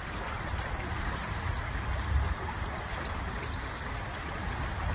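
Steady rush of a flowing river, with a low rumble underneath.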